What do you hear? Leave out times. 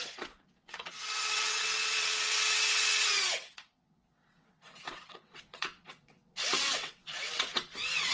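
Cordless drill-driver backing out screws: two runs of steady motor whine.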